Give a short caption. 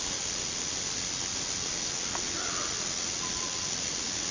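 Timber rattlesnake rattling without a break.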